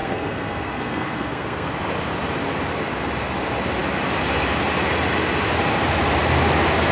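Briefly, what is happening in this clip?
A commuter train running into a station and drawing to a stop, its rumble building up.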